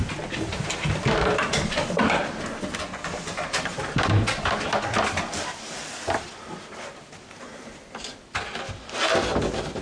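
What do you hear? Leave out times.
A dog moving about on wooden stairs: irregular taps, knocks and scuffs of paws and footsteps, with some short dog noises.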